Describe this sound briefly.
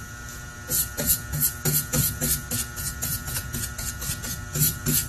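Paintbrush bristles swishing across a wooden cabinet door as polyurethane is brushed on.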